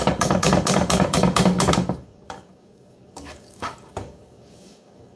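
A can of tomato sauce emptied into a pan: a quick, even run of glugs and knocks, about six a second, for about two seconds. Then a few single light knocks of a plastic spoon against the pan as the sauce is stirred.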